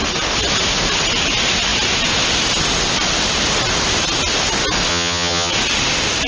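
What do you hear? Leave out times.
Loud, steady rush of air over the microphone of a camera riding on an RC glider's wing in flight in gale-force wind.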